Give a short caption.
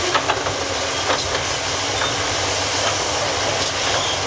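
Hitachi ZX870-3 large hydraulic excavator working under load, with steady diesel engine and hydraulic noise as its bucket digs and scrapes through demolition rubble. Rubble knocks and clatters throughout.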